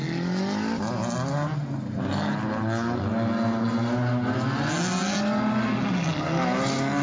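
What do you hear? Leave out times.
Drift cars' engines revving hard and falling back again and again as they slide through the corners.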